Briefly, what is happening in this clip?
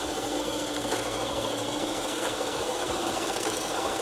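Domestic sewing machine running steadily, zigzag-stitching across the overlapped ends of a waistband elastic.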